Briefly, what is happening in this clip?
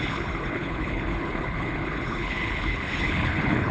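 Wind rushing over the microphone of a paraglider in flight: a steady noisy rush that swells and eases a little.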